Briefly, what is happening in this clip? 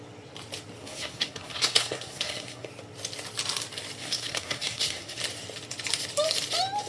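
Sheets of paper rustling and crinkling as a stack of loose pages is leafed through, in irregular bursts.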